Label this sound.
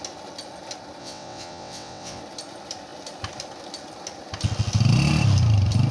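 motorcycle engine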